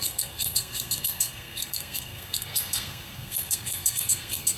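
8-inch Kenchi curved grooming shears snipping through a small dog's coat: faint, quick, even snips about three to four a second, with a short pause about halfway through.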